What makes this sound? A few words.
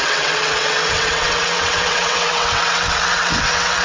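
angle grinder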